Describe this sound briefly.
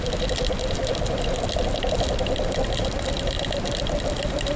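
Underwater crackling: many sharp, irregular clicks and pops, which the uploader takes for fish making noise. A wavering hum swells and fades beneath it in long stretches.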